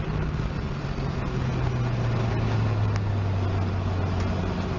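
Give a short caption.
Saloon race car heard from inside the cockpit, its engine at full throttle pulling up through the gears with rising pitch and brief breaks at two gear changes. A high whine runs along with it while the car is at speed.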